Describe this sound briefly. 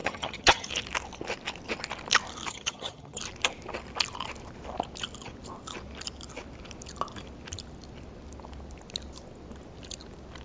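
Close-miked eating of a cheeseburger and fries: bites and chewing with many irregular crisp crunches and wet mouth clicks.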